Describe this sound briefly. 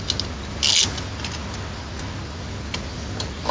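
Hands rubbing and scraping window tint film against a car's door glass as it is smoothed into place.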